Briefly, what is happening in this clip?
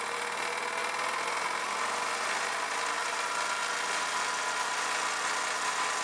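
Mini metal lathe running, its spindle turning a PVC pipe against the cutting tool, with a knocking from the gear train: the drive gears stripping out.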